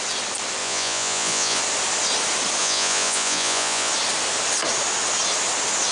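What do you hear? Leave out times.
Steady outdoor ambient noise with a high, evenly pulsing insect chirring running through it, and a few small clicks and taps from handling the air-conditioner parts.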